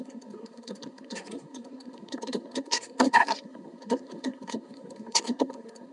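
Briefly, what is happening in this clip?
Sped-up time-lapse audio of a person doing push-ups on carpet: a fast, irregular patter of small clicks and pats over a steady hum.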